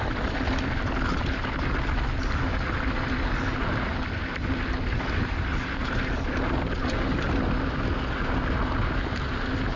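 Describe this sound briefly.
Wind rushing over the camera microphone and mountain-bike tyres rolling over a dirt trail while riding at speed: a steady, loud rush heavy in the low end.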